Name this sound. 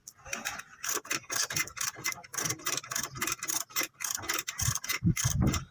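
hand tool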